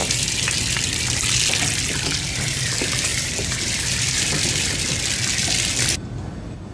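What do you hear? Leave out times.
Water from a garden hose spraying and splashing onto a teak deck, wetting it down before scrubbing.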